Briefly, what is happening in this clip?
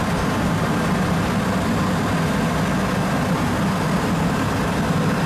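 Hwacheon Hi-M G1 vertical machining center rough-milling graphite with a 10 mm radius end mill, its spindle at 8,000 rpm.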